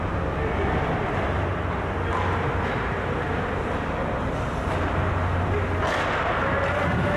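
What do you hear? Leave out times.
Ice hockey game sounds in an indoor rink: skates on the ice, and sticks and puck clacking.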